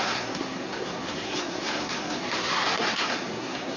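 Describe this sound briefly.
Intermittent rustling and rubbing of a sheet of wax paper and a thin foam wing panel being handled on a tabletop, with a few brief louder rustles.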